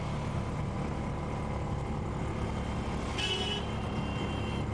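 Auto-rickshaw engine running and road noise, heard from inside the open cab. A horn honks briefly about three and a half seconds in, followed by a fainter held horn tone for about a second.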